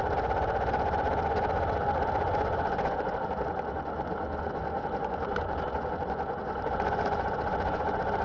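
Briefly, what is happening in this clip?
Motorcycle engine running while under way, a steady loud drone that swells and eases a few times as the ride goes on.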